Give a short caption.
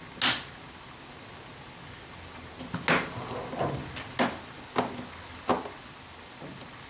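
Sharp clicks and taps from a small circuit board and hand tools being handled on the bench, about seven in all.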